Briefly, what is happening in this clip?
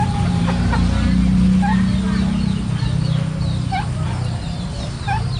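Poultry, a chicken and turkeys, clucking and giving many short, soft chirping calls while pecking grain.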